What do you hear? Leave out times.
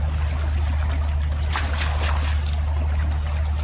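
Water swishing and trickling as a long-poled scoop net is dragged through shallow muddy water.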